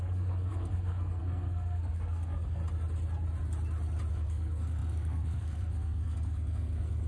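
1961 Ford F-250 pickup's engine running as the truck drives, heard from inside the cab: a steady, loud low hum with a fast, even pulsing.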